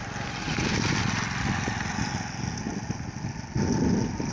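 A scooter's small engine running steadily, with low rumbles of wind noise on the microphone about a second in and near the end.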